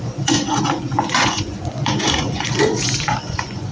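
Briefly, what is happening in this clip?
Metal spatula scraping and tapping against a pan while gently turning cooked biryani rice from the bottom, with soft squishy sounds of the moist rice. The clicks come irregularly.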